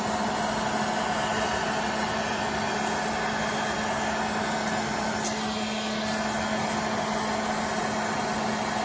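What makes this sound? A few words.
heat gun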